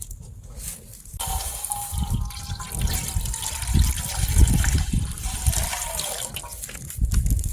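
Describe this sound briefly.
Water splashing and trickling, with irregular low knocks of handling.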